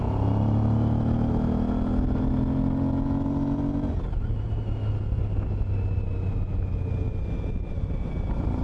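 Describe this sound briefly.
Motorcycle engine pulling under way, heard from a camera mounted on the bike with wind rush underneath. Its pitch climbs steadily as it accelerates.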